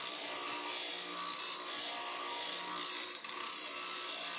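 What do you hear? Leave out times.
Cordless angle grinder with a grinding disc running against the steel cutting edge of a lawn mower blade to sharpen it: a steady high motor whine with the rasp of the disc on the metal.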